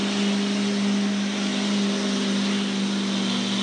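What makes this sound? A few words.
diesel truck engine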